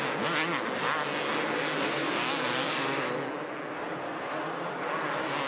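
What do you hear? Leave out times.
Two-stroke supercross motorcycles racing on a dirt track, their engines revving up and down as the riders accelerate and back off.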